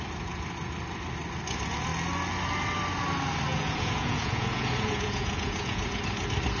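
Truck engine idling steadily, with a sharp knock right at the start.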